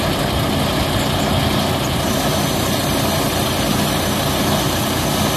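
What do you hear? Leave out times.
Heavy truck engine running steadily, powering the hydraulic arms of a Hammar side-loader as they lower a shipping container onto its pads.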